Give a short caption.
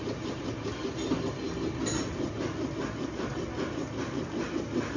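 Workshop machinery running with a steady, dense rattling rumble.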